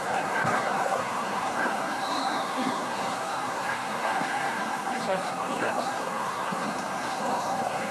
tondatei.de: schrebergarten köln-niehl - tondate.de schrebergarten köln-niehl
kleingartenanlage, fußballplatz, leute, vögel